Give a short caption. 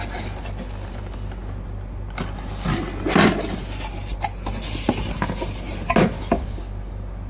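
Handling of a cardboard motherboard box and the plastic anti-static bag around the board.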